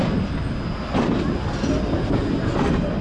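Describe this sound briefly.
Passenger train coach running along the track.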